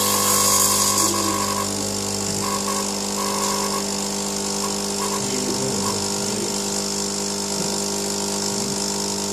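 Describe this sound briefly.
Nescafé Gold MyCafe coffee machine working.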